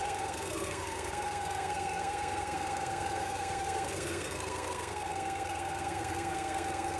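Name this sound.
motorcycle engine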